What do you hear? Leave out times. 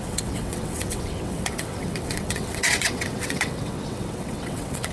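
Wire-mesh live-catch mouse trap rattling and clinking as its metal door is opened to let the mouse out: a few light clicks.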